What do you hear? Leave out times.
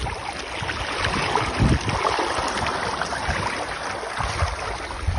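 Water rushing and splashing in the wake of a sailing yacht under way, with uneven gusts of wind on the microphone.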